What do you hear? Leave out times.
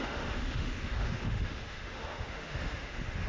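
Wind buffeting a GoPro Hero 9 microphone while riding a 2021 Trek Slash 7 mountain bike downhill, with the tyres rolling over dirt and rock and the bike rattling over bumps. A few sharper knocks from hits stand out along the way.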